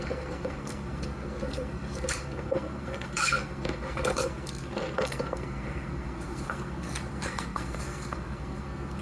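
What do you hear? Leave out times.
Small handling sounds of a large paper soda cup with a straw and food packaging being moved on a table: a few sharp clicks and knocks.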